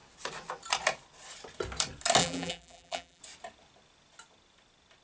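Clicks and knocks of a SiP 6-inch bench grinder's housing parts being fitted back together by hand: a busy run of knocks, loudest near the middle, then a few scattered ticks.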